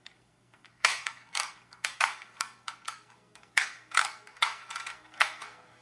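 ShengShou magnetic Rubik's clock being solved by hand: a quick, irregular run of plastic clicks and clacks from its dials and pins, several a second, starting about a second in.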